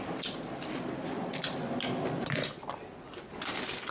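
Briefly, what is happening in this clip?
Seafood boil being eaten by hand: chewing and smacking, with sharp clicks and crackles of shrimp and crab shells being peeled and broken.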